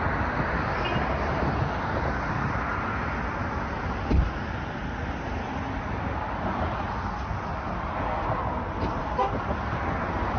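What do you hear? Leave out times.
Steady road traffic noise from passing cars.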